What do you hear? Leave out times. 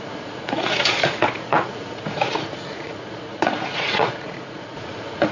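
Wire balloon whisk stirring whipped egg whites into a thick egg-yolk batter in a plastic bowl: faint swishing strokes through the batter with scattered light clicks of the wires against the bowl.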